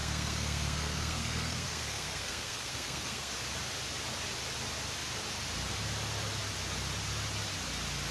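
Ford 5000 tractor engine droning at a distance under a steady hiss. Its hum fades about two seconds in and comes back around five seconds in.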